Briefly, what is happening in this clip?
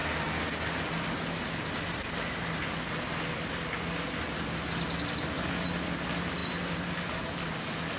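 A steady rushing noise.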